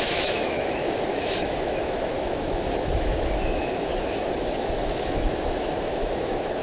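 Forest ambience: a steady low rush of wind, with a few faint, short, thin calls of small birds and a brief rustle at the start.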